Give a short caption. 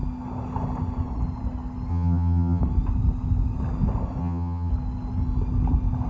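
Electric fishing reel winding in line against the pull of a hooked fish: a motor whine that wavers up and down in pitch as the load changes, over a steady low hum of the boat's engine and the splash of water.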